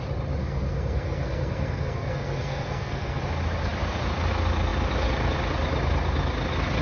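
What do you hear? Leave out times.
Iveco Stralis 440S50 tractor unit's six-cylinder diesel engine idling steadily.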